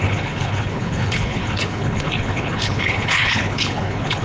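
Close-miked eating sounds: chewing and small wet mouth noises with scattered light clicks, and a louder wet smack about three seconds in.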